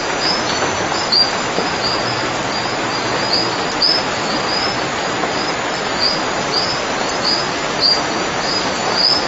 Soundscapes > Nature
Gentle rain turns to moderately heavy rain in the evening, before becoming gentle again. Crickets and other insects can be heard. While this is a somewhat rural area, human sounds are possible as well.